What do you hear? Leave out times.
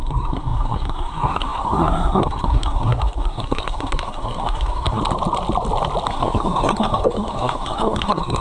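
Muffled rumbling water noise picked up by a camera held underwater: a continuous dull wash of moving water with fine crackle, heard with the highs cut off.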